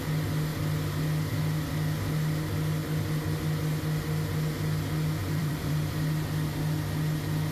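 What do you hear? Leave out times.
Passenger boat's engine running at a steady cruise, heard from on board as a constant low drone with a faint hiss of water and air.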